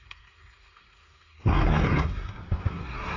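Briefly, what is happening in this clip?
Two quarry blasting shots set off by one initiation. The first, distant one is a sudden boom that fades into a long rolling rumble.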